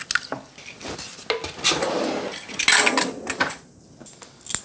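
Kitchen handling sounds as an egg is separated over small bowls: light clinks and knocks of the bowls and eggshell, a brief scraping rustle about two seconds in, and a sharper knock about three seconds in.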